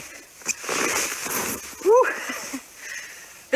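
A person jumping off snowshoes down into deep, loose snow: a soft rush of snow lasting under a second, followed by a short exclaimed vocal sound.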